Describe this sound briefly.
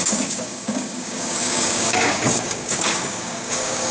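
Automated headrest-rod transfer line running.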